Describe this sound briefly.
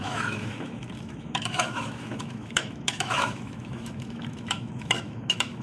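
Metal ladle stirring chicken pieces and tomato-onion masala in a large metal pot, scraping and knocking against the pot at irregular intervals.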